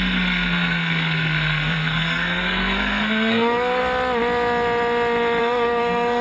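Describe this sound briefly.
Sport motorcycle engine at track speed, heard from on the bike. Its pitch climbs as it accelerates through the gears, dips briefly at a couple of shifts, falls away as it slows for corners and climbs again, with wind rush underneath.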